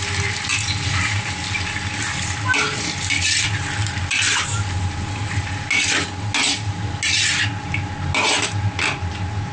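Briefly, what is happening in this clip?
Sliced Huangyuan rice cake stir-fried in a wok.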